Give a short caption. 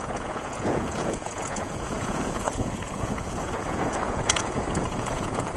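Mountain bike riding fast down a loose dirt trail: continuous tyre noise on dirt and dry leaves, rattling clicks from the bike, and wind on the microphone.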